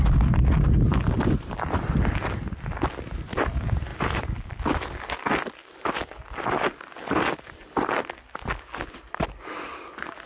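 Footsteps of a hiker walking at a steady pace on a stony dirt trail, each step a short crunch. A low rumble over the first second or so is the loudest thing.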